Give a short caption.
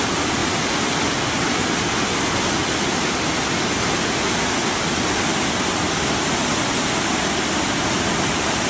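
Steady, loud rush of a large waterfall and whitewater pounding over rocks.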